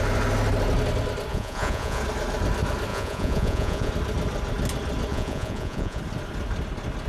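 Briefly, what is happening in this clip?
Dennis RS130 fire engine's engine running, heard from inside the cab as the truck drives off.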